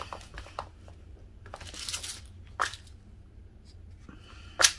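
Handling of a small plastic compartment box of copper jump rings: light plastic clicks and a brief rustle of loose metal rings about two seconds in, with a sharp click near the end the loudest.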